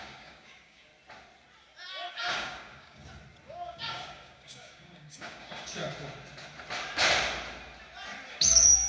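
A wrestler's body hits the boards of a wrestling ring, a loud boom with a brief metallic ring about eight seconds in. Lighter thuds come earlier, and indistinct voices shout from ringside.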